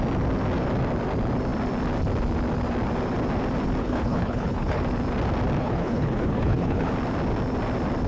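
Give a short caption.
Quadcopter drone's electric motors heard from its own camera.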